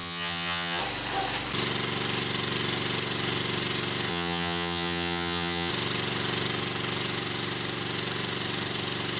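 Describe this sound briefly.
Pressure washer running: a steady hiss of the water jet over the hum of its motor.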